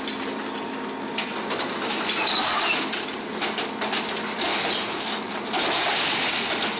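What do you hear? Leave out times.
Hydraulic excavator's orange-peel grapple crushing and tearing scrap sheet metal.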